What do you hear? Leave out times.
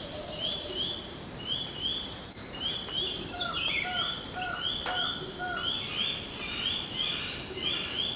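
Insects keep up a steady high-pitched drone while birds call.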